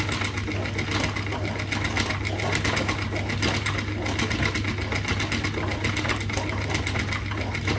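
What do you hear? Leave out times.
Spinning wheel running steadily while plying silk with merino.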